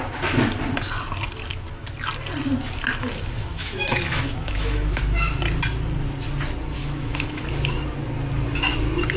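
A plastic spatula stirring a thick, wet mix of cooked sago pearls and gelatin cubes in a glass bowl, with a few sharp clicks as it knocks the glass.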